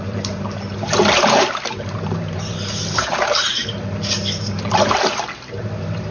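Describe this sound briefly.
Giantex EP23113GB fully automatic top-loading washing machine agitating a load.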